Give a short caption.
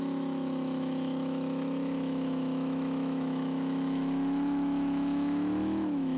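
Off-road 4x4 competition truck's engine running at high revs, its pitch dipping and recovering again and again as it labours to push the mud-packed tyres through deep mud, with a couple of sharp knocks late on.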